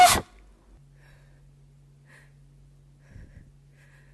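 A person's loud, breathy vocal outburst lasting about a second, with a rising pitch, cut off abruptly. After it, only a faint steady hum.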